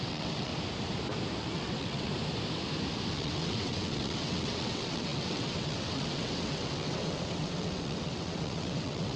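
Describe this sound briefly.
Steady rush of water flowing through concrete trout-farm pools and channels.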